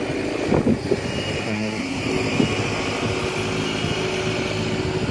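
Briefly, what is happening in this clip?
Busy city street.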